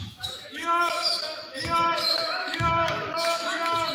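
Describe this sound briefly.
Basketball bouncing on a hardwood gym floor: a few low thumps, with a held, wavering voice calling over the echoing gym noise.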